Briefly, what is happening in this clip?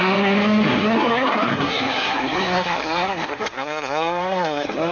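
Ford Escort RS Cosworth Group A rally cars' turbocharged four-cylinder engines driven hard past the camera, in several passes. The engine pitch repeatedly climbs and drops with gear changes and lifts off the throttle.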